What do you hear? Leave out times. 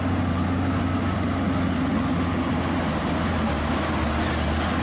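Scania R580 heavy-haul truck's V8 diesel engine running hard under load, hauling a lowboy trailer with an excavator.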